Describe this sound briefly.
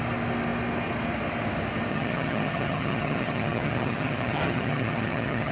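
Refuse collection truck's engine running at raised revs with a steady whine.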